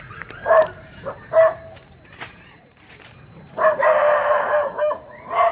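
Rooster crowing: one long held crow about four seconds in, with a few short calls before and after it.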